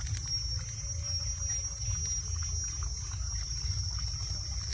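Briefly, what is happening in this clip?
Forest ambience: a steady high-pitched insect drone.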